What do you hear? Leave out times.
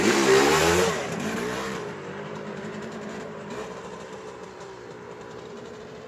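Voskhod 3M-01 motorcycle's two-stroke single-cylinder engine revving, its pitch rising and falling.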